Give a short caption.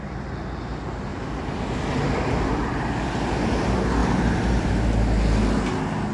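Cars and a motorcycle passing one after another on a road. Each engine grows louder as it approaches and fades as it goes by, about four passes in all.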